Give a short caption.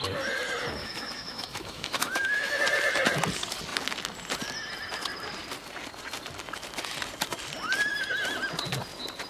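Horses whinnying again and again.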